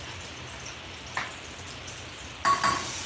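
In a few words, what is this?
frying oil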